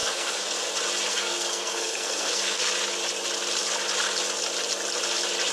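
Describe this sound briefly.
Currys CDWTT10 dishwasher running.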